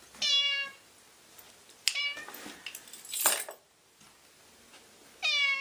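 Domestic cat meowing three times, each meow short. A brief, loud, noisy rush comes about three seconds in, between the second and third meows.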